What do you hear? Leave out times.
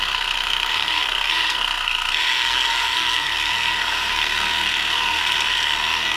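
Reciprocating saw cutting into the outer shell of an E46 rear bushing whose rubber centre has already been knocked out.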